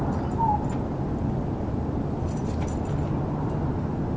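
A raven gives one short, clear note that falls slightly, about half a second in, over a steady low background rumble. A few faint clicks follow near the middle.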